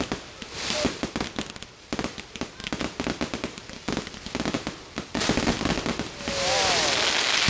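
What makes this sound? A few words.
fireworks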